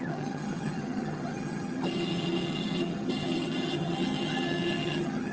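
A vehicle horn sounds for about three seconds, breaking off twice, over the voices of a crowd and traffic.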